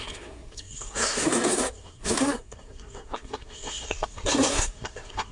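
A woman blowing air out hard through pursed lips three times, about a second in, just after two seconds and near the end, huffing at the heat of spicy food. Between the blows come many small wet chewing clicks and mouth smacks.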